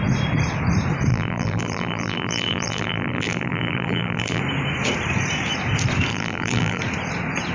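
Rapid, evenly repeated high-pitched chirping, several pulses a second, over a noisy background, with a few scattered clicks.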